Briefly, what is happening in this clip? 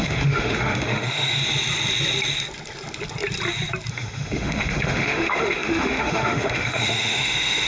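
Scuba diver breathing through a regulator underwater: bubbling exhalations alternate with the hiss of inhalations, about four breaths in all.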